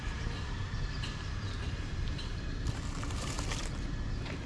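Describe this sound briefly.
Steady low outdoor rumble, with faint thin high tones drifting over it.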